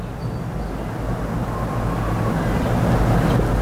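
A steady low hum with a haze of hiss, slowly growing a little louder, in a pause between a man's spoken phrases. A word begins right at the end.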